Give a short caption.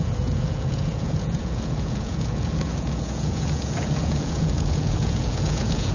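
Car driving on a wet road in rain, heard inside the cabin.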